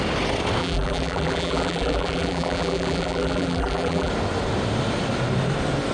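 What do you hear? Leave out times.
Steady roar of road traffic, cars and a motorcycle passing on the road, with an uneven low rumble under it.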